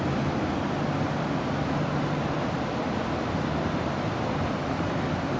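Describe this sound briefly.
Shallow river water rushing over rocks: a steady, even rush.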